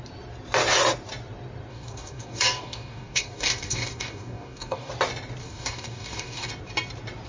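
Metal ladle scraping and clinking against the bottom and sides of a stainless steel pot of hot soapy water, working loose burnt-on residue that is starting to come off. A longer scrape comes about half a second in and a sharp ringing clink about two and a half seconds in, then lighter scrapes and taps.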